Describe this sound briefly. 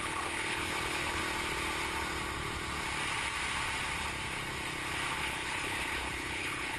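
Honda XR650L single-cylinder four-stroke engine of a street-legal three-wheeler running steadily at cruising speed.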